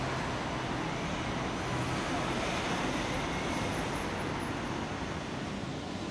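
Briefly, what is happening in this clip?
Steady city street traffic noise of trams and road vehicles, with no single event standing out.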